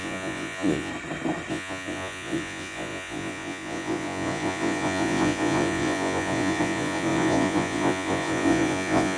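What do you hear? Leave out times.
Water boiling hard in a pot around a woven bamboo basket of rice: a dense, irregular bubbling and popping.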